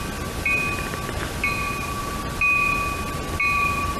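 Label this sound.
train bell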